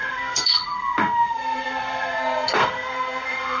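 An emergency vehicle's siren wails in the background, its pitch sweeping slowly up and down. Over it come sharp metallic clinks as steel transmission gears and parts are handled on a steel workbench; the loudest clink is near the end.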